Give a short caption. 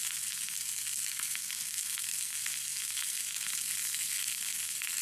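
Food frying in a skillet over a campfire: a steady sizzle with a dense, fine crackle.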